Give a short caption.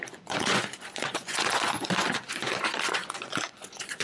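Plastic snack bag crinkling as it is handled and opened.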